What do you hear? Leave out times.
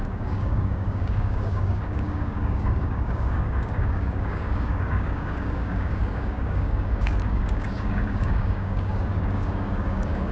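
A steady engine drone, like a motor vehicle running, over a continuous low rumble.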